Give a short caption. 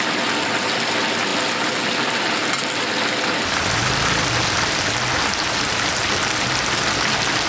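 Battered chicken deep-frying in a wide pan of hot oil, a steady dense sizzle and bubbling.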